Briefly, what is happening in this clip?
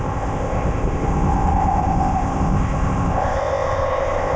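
Fire apparatus responding to a call.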